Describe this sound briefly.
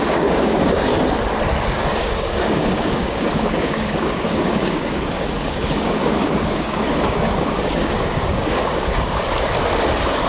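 Small sea waves washing against the boulders of a rock breakwater, rising and falling, with wind buffeting the microphone.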